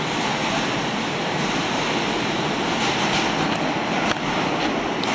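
Steady, loud noise from inside a moving New York City subway train car on the F line: wheels and rails running under the car.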